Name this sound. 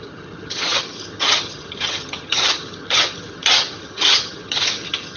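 pepper mill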